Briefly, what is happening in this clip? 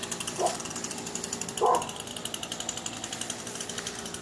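A dog barking a few times at irregular intervals.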